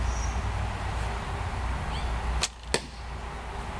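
A homemade hickory snake bow of about 35 lb draw is shot, a little past halfway through: a sharp snap of the string on release, then the arrow strikes about a third of a second later. Before the shot there is a steady low background rumble, and it is quieter afterwards.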